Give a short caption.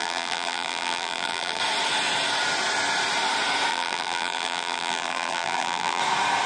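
Steady whirring rush of an electric blower motor running without a break, its tone shifting slightly now and then.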